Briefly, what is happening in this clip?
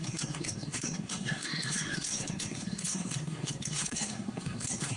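A motor running with a steady low, fast-pulsing hum, under many sharp irregular ticks and crackles.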